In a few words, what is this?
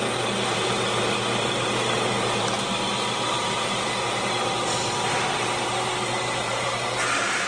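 welding positioner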